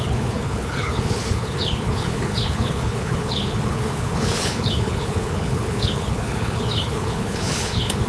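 Many honeybees flying close by, a steady buzzing hum, loose bees from a package being installed into a hive. Short high chirps repeat every second or so over the hum.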